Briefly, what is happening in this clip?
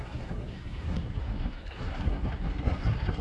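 Wind buffeting the microphone over the rumble of bike tyres on a dirt trail, with frequent rattles and knocks from the bike riding over rough ground.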